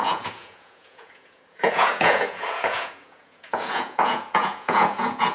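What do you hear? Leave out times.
Chef's knife blade scraping and sweeping across a bamboo cutting board, gathering chopped spring onions, in three bunches of quick strokes.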